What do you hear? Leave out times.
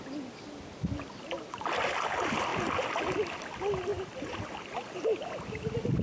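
Water splashing and sloshing around swimmers.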